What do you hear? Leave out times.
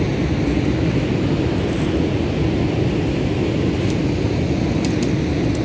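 Steady low rumbling outdoor noise of wind and surf at a beach.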